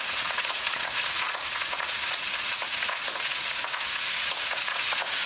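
Fried rice sizzling steadily in a thin steel kadai over a high flame, with small scattered crackles, as dark soy sauce is poured onto it.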